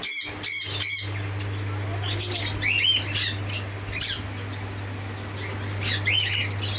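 Several lovebirds chattering with shrill, high-pitched squawks and chirps in quick clusters, easing off about four seconds in and picking up again near the end, over a faint steady low hum.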